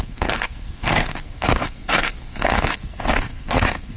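Ear pick scraping against the silicone ears of a 3Dio binaural microphone, in irregular scratchy strokes about two a second.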